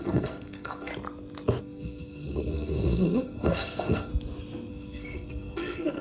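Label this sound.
dog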